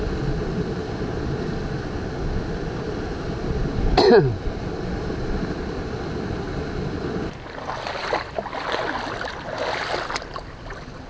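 Steady rush of moving water with irregular splashing from about seven and a half to ten seconds in. About three and a half seconds in, one short loud sound slides down in pitch.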